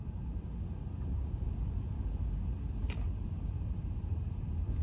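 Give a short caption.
A vehicle driving with a steady low road-and-engine rumble, and sharp ticks scattered irregularly throughout.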